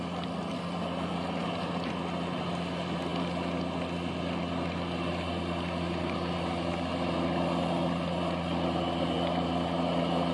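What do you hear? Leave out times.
Boat engines droning steadily at speed.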